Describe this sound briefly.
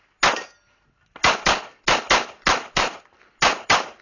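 Pistol fired in quick pairs of shots during a USPSA stage run, about two dozen sharp shots in all. The pairs come in runs.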